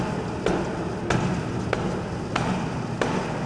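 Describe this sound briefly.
Rubber mallet hammering steel ribs down against a mild-steel boat hull, to pull the hull bottom into its curve.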